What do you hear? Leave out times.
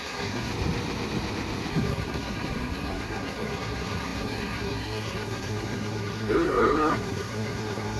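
Combine harvester engine running steadily.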